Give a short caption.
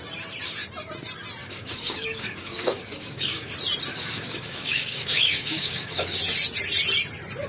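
A flock of zebra finches chirping.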